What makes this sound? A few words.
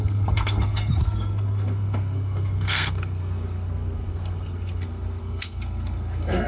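hand tools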